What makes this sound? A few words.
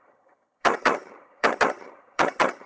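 rifle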